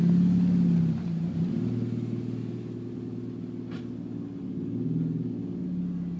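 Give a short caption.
Honda Civic FN hatchback's engine running through a custom exhaust with the back box deleted.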